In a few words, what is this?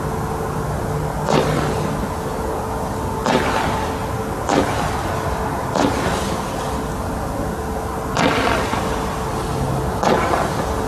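firework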